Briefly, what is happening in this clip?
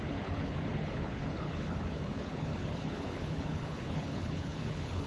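Steady low hum and rumble of an idling diesel semi truck heard up close beside the trailer.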